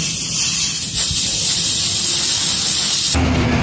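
Compressed air hissing steadily out of a leaking truck clutch booster (air servo), cutting off abruptly about three seconds in. The leak is very fast, from a worn rubber seal on the booster's large piston.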